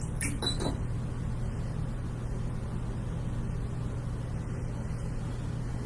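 Room tone: a steady low hum, with a few faint clicks about half a second in.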